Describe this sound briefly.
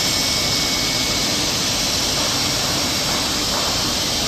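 Five-axis CNC woodworking machine (PRO-MASTER-T3A) running with its saw head working around a wooden blank: a steady mechanical noise overlaid by a whine.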